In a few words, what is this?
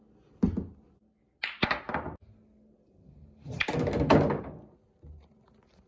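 billiard balls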